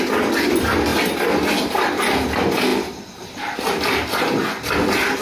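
Cow being milked by hand: rhythmic squirts of milk into a plastic bucket already partly full of milk, about four a second, with a short pause a little over two and a half seconds in.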